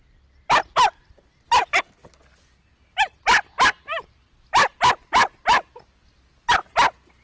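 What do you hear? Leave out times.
Sealyham terrier puppy barking at a cage holding fox scent and rabbit skin, in quick runs of short, high-pitched barks, two to six at a time, with a couple of brief whines between runs.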